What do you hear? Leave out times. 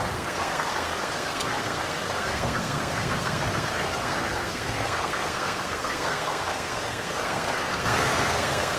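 Heavy rain falling steadily, a dense even hiss of drops on surfaces.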